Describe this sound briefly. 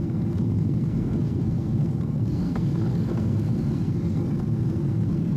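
Steady low roar inside the cabin of an Airbus A380 airliner in flight: engine and airflow noise heard through the window seat.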